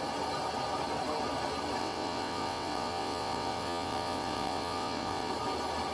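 Metal lathe running steadily, turning a large multi-groove V-belt pulley while the tool cuts its face: an even, continuous machine noise with a faint steady tone and no separate knocks.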